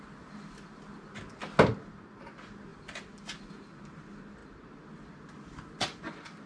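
A few short, sharp knocks and clicks from handling welding gear, the loudest one about one and a half seconds in, over a faint steady hum.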